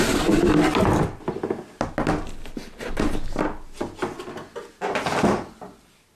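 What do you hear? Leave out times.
A cardboard box being opened by gloved hands: first a few sharp taps and clicks.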